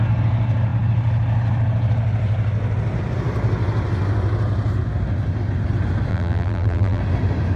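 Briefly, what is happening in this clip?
CN freight train's cars rolling through a level crossing, a steady loud rumble of wheels on rail, with the crossing signal's bell ringing throughout.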